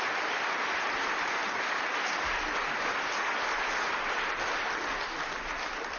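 Live audience applauding steadily, easing off slightly near the end.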